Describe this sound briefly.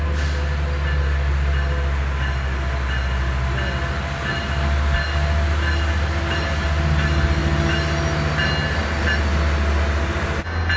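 Metrolink F125 diesel-electric locomotive running with a steady deep engine drone as the train arrives and stands at the platform.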